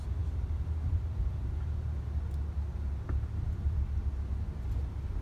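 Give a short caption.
Steady low rumble of a tour bus driving, heard from inside the cabin.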